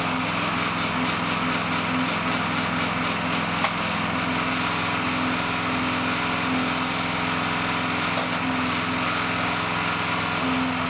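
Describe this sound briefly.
Engine of a burial vault handler running steadily.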